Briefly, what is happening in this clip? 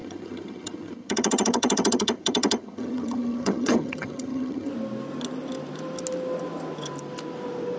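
Small metal clicking and rattling as pliers work a cotter pin and nut lock cap off a wheel hub's spindle nut.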